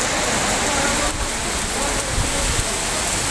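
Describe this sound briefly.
Heavy rain pouring steadily in a loud, even hiss.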